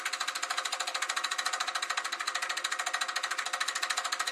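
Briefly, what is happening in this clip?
Sankyo Dualux 1000 8mm film projector running: a steady, rapid mechanical clatter of the film being pulled through, with a steady motor hum underneath.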